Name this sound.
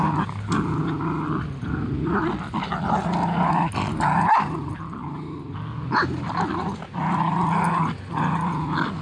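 puppy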